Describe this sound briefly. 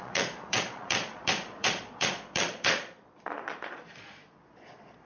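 Steady background noise.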